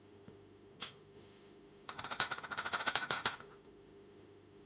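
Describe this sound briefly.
Small hard objects clinking.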